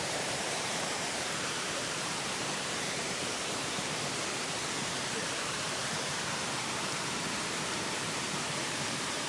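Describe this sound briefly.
Waterfall cascading over rocks in full rainy-season flow: a steady, even rush of water.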